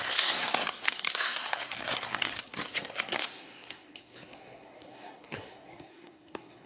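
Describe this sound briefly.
Hockey trading cards handled and flipped one by one, with light clicks and scrapes throughout.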